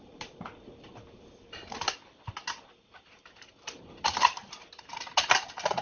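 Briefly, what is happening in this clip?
Irregular clicks, knocks and scrapes of hands working at a table: twisting wire ends together, shifting a hollow plastic star-shaped lamp and setting down tools.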